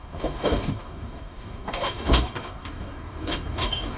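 Scattered knocks and rustles of handling, the loudest about two seconds in, with a brief high squeak near the end.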